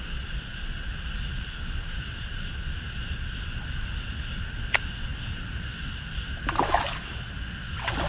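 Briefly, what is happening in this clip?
A hooked fish splashing at the water's surface as it is played on a rod.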